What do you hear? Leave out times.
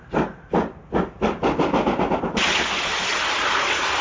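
Steam locomotive working a passenger train.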